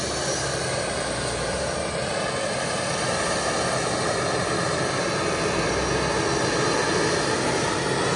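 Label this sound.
tractor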